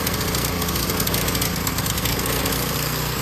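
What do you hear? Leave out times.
Troy-Bilt pressure washer's small gas engine running steadily just after starting.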